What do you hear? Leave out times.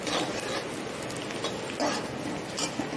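Steel spatula scraping and clinking against a kadhai as chopped onions are stirred and sautéed in hot oil, with a steady sizzle underneath.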